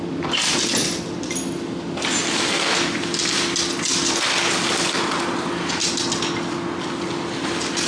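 Scattered clinks, rattles and rustles as the apartment's front door is opened and a loaded wire rolling shopping cart is brought up to it, over a steady low hum.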